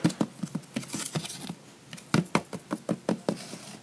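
Light, irregular taps and knocks, a few per second, with a brief hiss about a second in.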